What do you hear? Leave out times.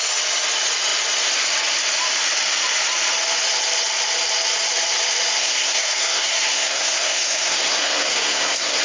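Machinery for stripping steel wire out of old tyres running with a steady mechanical noise and a few held tones.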